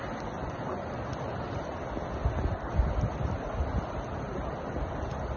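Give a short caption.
Heavy rain pouring steadily.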